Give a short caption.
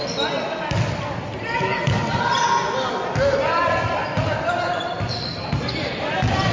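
Basketball bouncing on a hardwood court in a large, echoing sports hall, mixed with players and coaches calling out.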